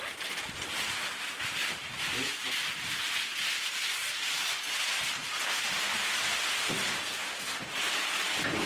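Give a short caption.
Footsteps and crinkling of plastic bags being carried, with many small clicks and scuffs.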